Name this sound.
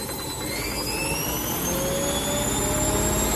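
washing machine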